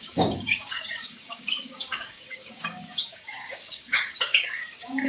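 Green chillies being sliced on a boti, the traditional Bengali curved blade held upright on a base, giving a run of small, irregular clicks and snips as each piece is cut off.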